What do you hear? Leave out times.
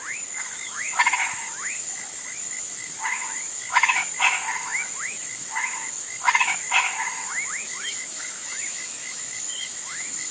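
A chorus of frogs and toads calling in a flooded marsh.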